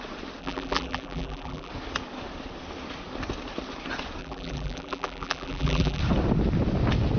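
Mountain bike rolling over a rough trail: scattered clicks and knocks from the tyres and frame over a noisy haze. About six seconds in, wind buffeting the microphone grows loud and rumbling.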